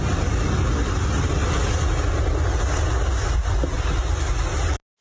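Loud continuous rumble of a concrete cooling tower collapsing in a demolition, cut off abruptly about five seconds in.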